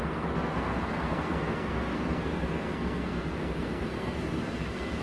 Xida Rd., East Dist., Hsinchu City - Underground lane
Traffic sound, Train traveling through, Underground lane
Zoom H2n MS+XY
Hsinchu City, East District, 新竹市西大路人行地下道